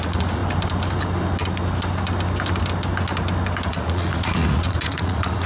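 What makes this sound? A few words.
ratchet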